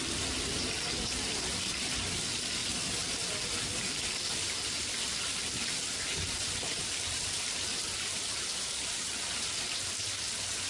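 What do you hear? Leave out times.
Heavy downpour: dense raindrops pattering and splashing on wet concrete, tiles and puddles in a steady hiss.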